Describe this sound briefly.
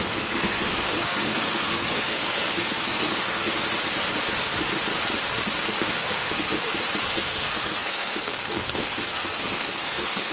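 Ground firework fountain spraying sparks with a steady, rushing hiss, unbroken by bangs.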